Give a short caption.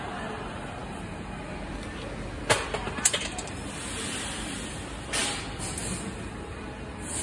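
Car assembly-line factory ambience: a steady low machinery rumble.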